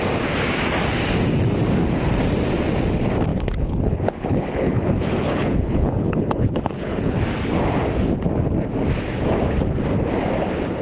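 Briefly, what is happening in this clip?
Freefall wind rushing over a helmet camera's microphone.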